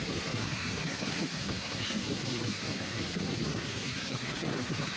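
Torrential rain pouring in a windstorm, with wind gusts buffeting the microphone.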